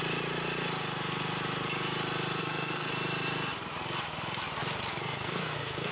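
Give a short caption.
Honda Trail 125's air-cooled single-cylinder engine running under way on a test ride.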